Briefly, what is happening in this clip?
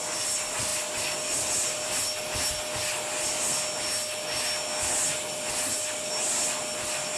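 Airforce electric hand dryer blowing loudly, a rush of air with a steady motor whine, the air noise wavering as hands move in the stream.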